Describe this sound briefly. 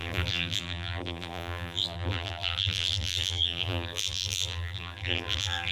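A flock of budgerigars chattering continuously, a dense mix of many short, sharp calls and clicks, over a steady low hum.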